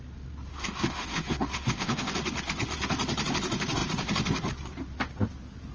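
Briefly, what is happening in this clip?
Domestic sewing machine stitching through layered fabric.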